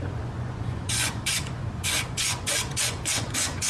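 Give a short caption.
Hand ratchet backing out a timing belt cover bolt on a Subaru 2.5L engine.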